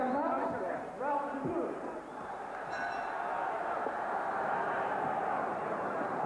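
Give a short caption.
Boxing arena crowd: a hubbub of many voices and shouts, with scattered voices early on.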